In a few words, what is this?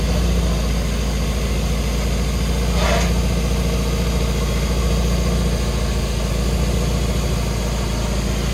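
car engine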